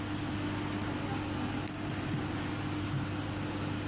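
Steady background hum over an even hiss, with one faint tick about two seconds in.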